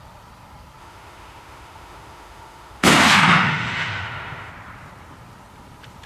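A single .243 rifle shot about two and a half seconds in: one sharp, very loud report that rolls away over about a second and a half. A few faint clicks follow near the end.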